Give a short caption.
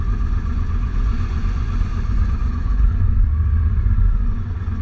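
Motorcycle engine idling with a steady low throb.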